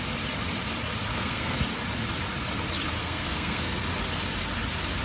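Steady background rumble and hiss with no distinct event, with one faint click about two seconds in.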